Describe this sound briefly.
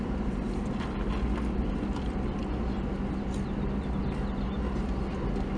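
Steady low hum of an idling car heard inside its cabin, with a few faint clicks.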